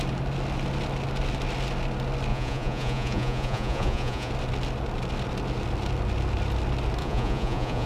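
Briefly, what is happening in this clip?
Car driving on wet roads, heard from inside the cabin: a steady low engine hum and tyre noise under the hiss of rain on the windshield.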